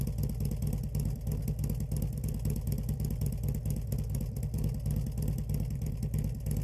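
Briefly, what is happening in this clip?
A 2020 Harley-Davidson Road Glide Special's Milwaukee-Eight V-twin is heard through its aftermarket Sharkroad exhaust, close to the pipes. It idles.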